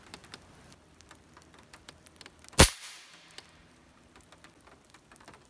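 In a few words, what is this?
air rifle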